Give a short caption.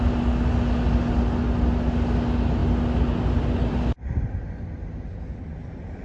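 A large truck's engine running steadily with a low hum.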